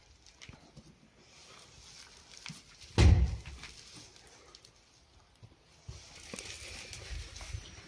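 A single loud thump about three seconds in: a round of flatbread dough slapped against the inside wall of a clay tandoor oven. Faint rustling follows near the end.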